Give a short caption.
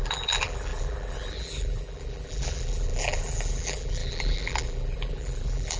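Light, scattered clicks and taps of small metal parts: a replacement aluminium slide piece being fitted and worked in the gear housing of a window handle, over a low steady hum.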